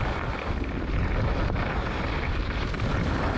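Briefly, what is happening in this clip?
Wind buffeting the microphone and skis hissing and scraping over groomed snow on a fast downhill run.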